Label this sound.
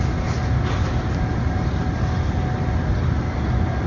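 ambient noise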